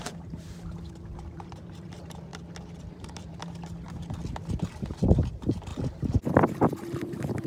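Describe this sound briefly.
A screwdriver stirring thick flow coat paste in a clear plastic cup, scraping and clicking against the cup in irregular spells. A steady low hum runs underneath.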